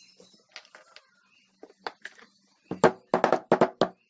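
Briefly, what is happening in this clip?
Light clicks and taps of metal parts being handled.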